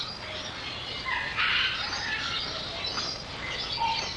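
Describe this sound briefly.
Tropical rainforest birds calling in short bursts of chirps and chatter over a steady forest background.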